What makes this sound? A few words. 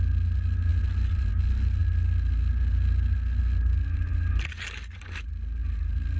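ATV engine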